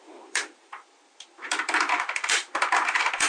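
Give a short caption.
Small neodymium magnetic balls clicking and rattling as they snap together into rows and are pressed into a flat slab. The clicks come in bursts of quick, sharp snaps with short silent gaps between them, and a few longer, denser rattles.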